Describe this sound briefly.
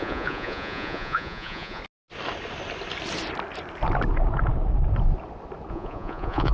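Mountain stream water recorded with the camera submerged. A steady wash of flowing water comes first.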